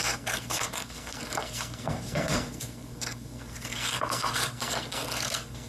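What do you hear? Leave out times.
Scissors cutting through folded drawing paper in a series of short, irregular snips, with paper rustling as the sheet is turned and the cut quarters are handled.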